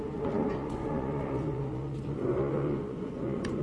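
Engines running with a low rumble and a humming tone that shifts in pitch; a sharp knock about three and a half seconds in.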